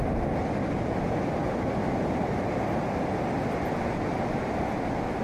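Steady rushing noise of wind and surf, with some low wind rumble on the microphone.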